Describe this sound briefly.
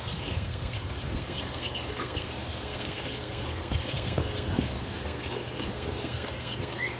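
Nature ambience: a high, steadily pulsing insect trill with scattered short bird chirps, over a low steady rumble.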